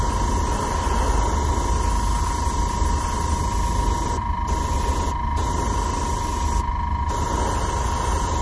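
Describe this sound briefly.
Airbrush, a Sotar 20/20, hissing as it sprays a thin, watery coat of blue acrylic onto a plastic model panel.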